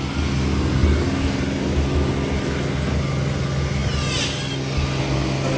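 Robot vacuum running with a steady motor hum, with a brief high sweeping chirp about four seconds in.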